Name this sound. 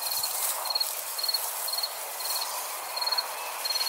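cricket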